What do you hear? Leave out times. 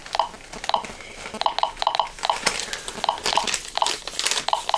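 MKS-01SA1M dosimeter-radiometer chirping in short, identical beeps at irregular intervals, each chirp a counted radiation event, with the display reading about 2 µSv/h of gamma.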